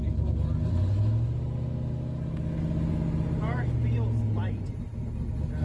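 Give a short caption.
Turbocharged 351 Windsor V8 of a 1995 Ford Mustang heard from inside the cabin while driving.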